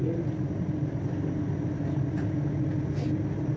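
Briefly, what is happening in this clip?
Steady low hum and rumble of a background machine, with a few light clicks and taps as raw chicken pieces are handled against a plastic colander and tub.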